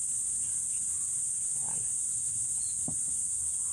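Steady high-pitched drone of insects chirring. A brief short call or knock sounds about three seconds in.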